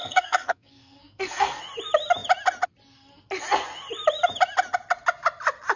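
Young child laughing in three bouts, each a quick run of high-pitched 'ha' pulses after a breathy start; the third bout runs longest.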